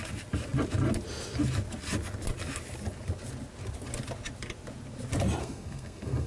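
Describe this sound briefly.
Scattered light clicks and knocks as a hydraulic hose fitting is handled and pushed into a convertible-top hydraulic pump.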